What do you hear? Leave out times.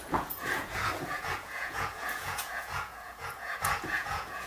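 Two dogs play-wrestling, panting hard with paws and bodies scuffling on the rug.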